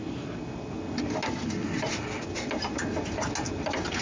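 Light clicks and taps as a hand works at a hair-pin cotter pin on a riding mower's deck mounting bracket, over a steady low rumble.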